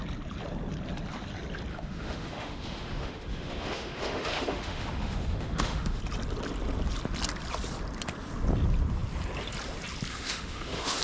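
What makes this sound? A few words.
wind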